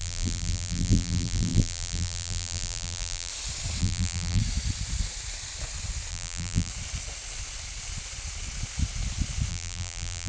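Rain pipe (perforated irrigation hose) spraying fine jets of water, a steady high hiss, with an uneven low rumble underneath.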